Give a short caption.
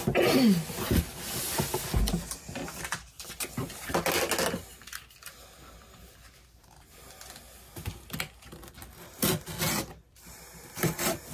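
Packaging being handled and opened by hand: irregular rubbing, scraping and tearing, with a few sharp clicks or knocks.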